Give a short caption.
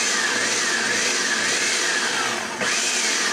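Countertop blender motor run on its pulse button in two goes.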